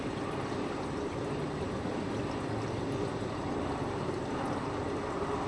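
Submersible aquarium power filter running, with water and air bubbling steadily from its venturi outlet over a steady low hum.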